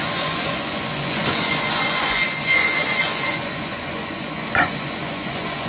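Sawmill band saw running and ripping a plank lengthwise: a steady hissing whine with a thin high tone, brightest in the middle seconds. A single sharp knock sounds near the end.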